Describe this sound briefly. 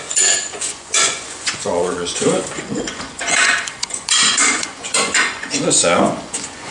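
Metal tire-mounting tools clanking and scraping against a steel spoked motorcycle wheel rim as a tire is levered onto it.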